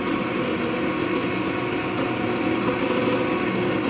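Electric can opener motor running steadily as it cuts open a can of evaporated milk.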